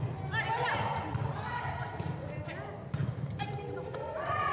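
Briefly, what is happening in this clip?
A volleyball being struck and bouncing on a sports-hall floor: sharp thuds scattered through.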